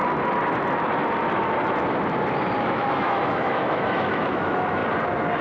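Boeing 777F freighter's twin GE90 turbofans at takeoff power just after lift-off: a loud, steady jet roar, with an engine whine that slowly falls in pitch as the climbing jet passes.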